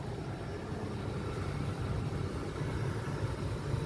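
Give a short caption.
Mitsubishi Space Gear van's engine idling steadily after its pulley was replaced, running smooth without shaking.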